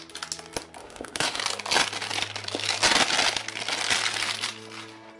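Clear cellophane shrink-wrap being torn and peeled off a small cardboard toy box: a few light crackles, then from about a second and a half in a loud, continuous crinkling rustle that dies down near the end.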